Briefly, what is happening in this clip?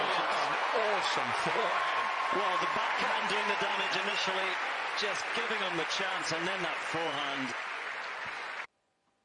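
Tennis rally on a grass court.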